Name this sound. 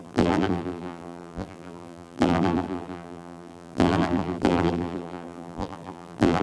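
fireworks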